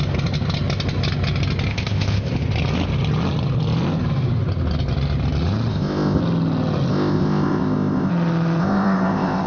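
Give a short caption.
Car engines running.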